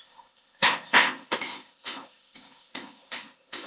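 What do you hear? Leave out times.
A utensil knocking and scraping against a kadai as diced raw mango is stirred in oil.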